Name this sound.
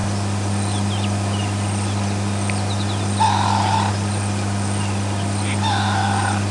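animal call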